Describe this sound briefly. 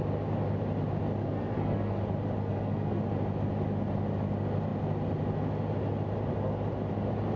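Light aircraft's piston engine and propeller droning steadily, heard from inside the cockpit, with a low, even hum.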